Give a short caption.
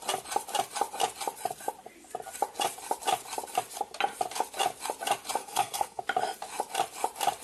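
Cylindrical hand stone rolled back and forth over cotton seeds on a flat native grinding stone: stone-on-stone grinding strokes in a rapid, even rhythm.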